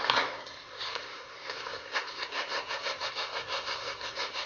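A sharp knock just after the start, then from about one and a half seconds in rhythmic back-and-forth rasping strokes by hand on a wooden model part, about three to four strokes a second.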